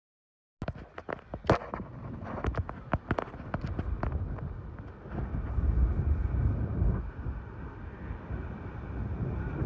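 Storm wind buffeting the microphone over rough, churning water around the boats. It starts about half a second in with a run of sharp slaps and knocks, then settles into a steady low rumble.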